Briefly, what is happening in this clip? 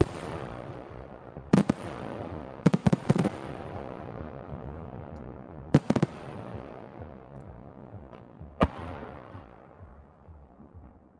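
Aerial firework shells bursting in a traditional display.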